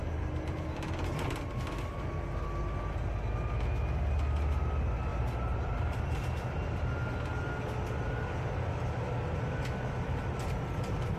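Interior noise of a Scania Citywide CNG city bus on the move: a steady deep engine and road rumble, a faint drivetrain whine rising slowly in pitch as the bus gathers speed, and scattered short rattles from the cabin.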